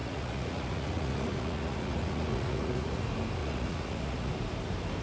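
Steady low rumble of a large motor yacht's engines as it passes close by, mixed with the hiss of wind and water.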